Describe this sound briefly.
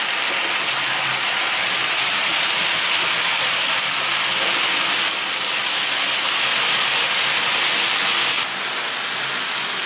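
HO scale model diesel trains running on the layout track: a steady hiss of small wheels rolling on rail and the locomotive's electric motor.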